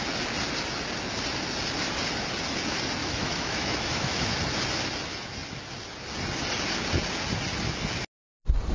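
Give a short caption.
Steady rushing noise of storm rain and wind over floodwater.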